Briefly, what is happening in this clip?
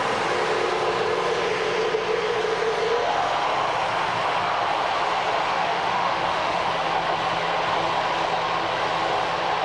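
Countertop blender motor running steadily under load, blending a thick batter of overripe bananas and sunflower seeds.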